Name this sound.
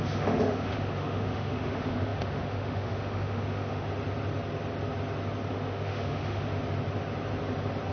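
hum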